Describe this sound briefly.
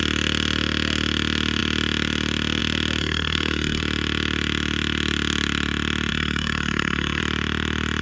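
Homemade aerosled's single-cylinder two-stroke IZh Planeta motorcycle engine running steadily while driving its pusher propeller, its pitch shifting a little as the sled moves over the ice.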